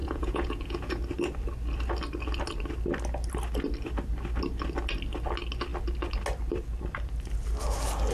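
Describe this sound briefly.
Close-up mouth sounds of eating soft crème brûlée cookie ice cream: wet biting, chewing and lip smacking, with many sharp clicks and a few longer sucking swells.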